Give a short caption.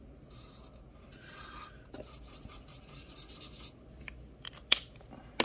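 Felt-tip marker scribbling on a paper sheet, fast back-and-forth colouring strokes in runs, with a few sharp knocks in between.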